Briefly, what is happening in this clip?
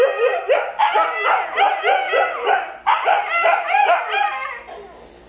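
Siberian huskies howling together, their calls swooping up and down in pitch and overlapping.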